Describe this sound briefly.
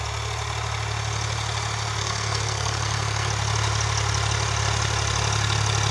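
Swaraj 855 tractor's three-cylinder diesel engine running steadily under load while pulling a disc harrow through tilled soil. It grows louder as the tractor approaches.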